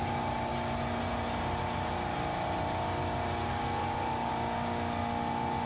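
Steady mechanical hum of a running refrigeration condensing unit, its compressor and fan droning evenly with a few held tones.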